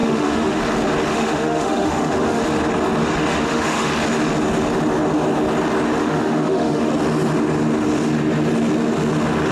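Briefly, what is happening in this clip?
Beechcraft 1900 twin turboprop taxiing with its two Pratt & Whitney PT6A engines running, a steady multi-tone propeller drone.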